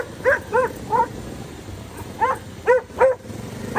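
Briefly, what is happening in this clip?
Small engines of riding mowers and garden tractors run as the machines drive past one by one.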